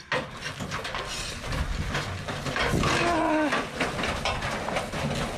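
A gas grill on its wheeled cart rattling and clattering as it is dragged across bumpy lawn and leaves. About two and a half seconds in comes a short groan that falls slightly in pitch.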